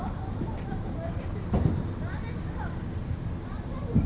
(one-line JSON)
{"title": "北寮村保安宮, Huxi Township - In the square", "date": "2014-10-21 15:50:00", "description": "In the square, in front of the temple, Small fishing village\nZoom H2n MS+XY", "latitude": "23.60", "longitude": "119.67", "altitude": "8", "timezone": "Asia/Taipei"}